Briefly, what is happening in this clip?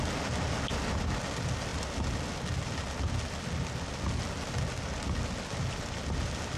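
Heavy rain pelting a car's windshield and roof, heard from inside the car: a steady hiss with frequent dull low thuds from heavy drops.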